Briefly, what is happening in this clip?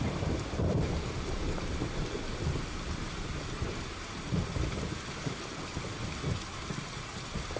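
Heavy rain pouring steadily, with rolling thunder.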